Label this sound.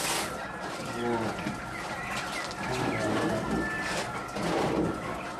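hose water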